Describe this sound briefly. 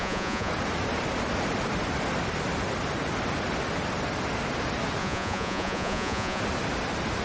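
Heavy ocean surf breaking over rocks: a loud, steady rush of churning white water with no distinct wave-by-wave surges.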